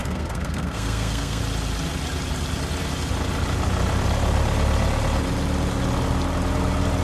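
A small engine idling steadily, a low even rumble, with a hiss over it that stops about half a second in.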